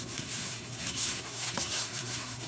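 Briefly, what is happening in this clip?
Stack of cardboard trading cards being thumbed through by hand, cards sliding and flicking against each other in quick, irregular swishes, over a steady low hum.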